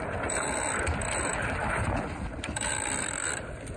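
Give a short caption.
Sheets and ratchet blocks of an Etchells keelboat during a tack.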